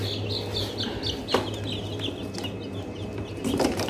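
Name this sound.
chick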